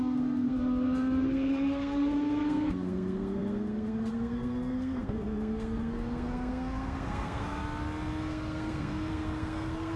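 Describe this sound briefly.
Inline-four superbike engine under way, rising in pitch as it accelerates and dropping sharply at each gear change, several times over.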